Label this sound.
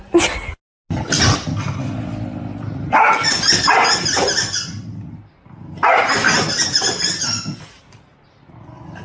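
dog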